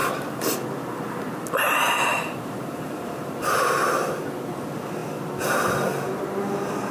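A man breathing hard through mouth and nose, a loud breath about every two seconds, the loudest about one and a half seconds in: his reaction to the burn of 13-million-Scoville chilli extract.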